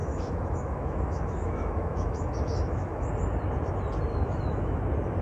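Steady low rumble of a distant approaching diesel freight locomotive, with small birds chirping over it and a short whistled call about three seconds in.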